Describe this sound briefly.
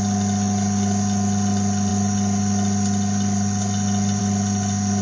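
Homemade fusor's vacuum pump and high-voltage supply running.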